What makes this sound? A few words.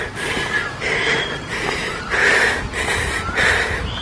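breathing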